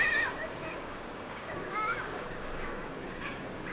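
Busy street background with several short, high, wavering calls a second or so apart, like a small dog whining and yipping.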